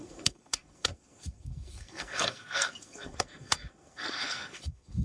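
Scattered sharp clicks and knocks, a few low thuds and short stretches of scraping as the locomotive's steam chest is worked down by hand over its studs onto the cylinder.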